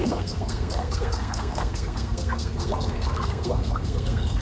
Elisabethweg, Berlin, Germany - Fast flowing river Panke, gloops, three planes and a water sprinkler
The sound of the wealthy back gardens of Pankow.
20 April 2019, 12:18